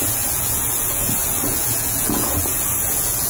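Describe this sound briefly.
Aerosol can of Apple Garde rain and stain repellent spraying in one long continuous hiss.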